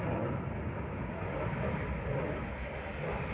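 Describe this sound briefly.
Airshow aircraft flying over.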